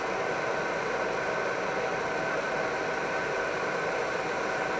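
Fiber laser marking machine running while it marks a ring: a steady whir with a thin, even whine above it.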